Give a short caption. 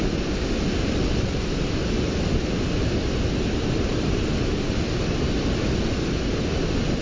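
Wind buffeting the camera microphone.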